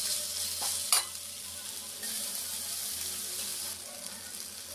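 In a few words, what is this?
frying food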